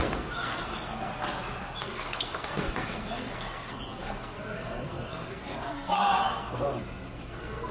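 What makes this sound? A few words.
table tennis ball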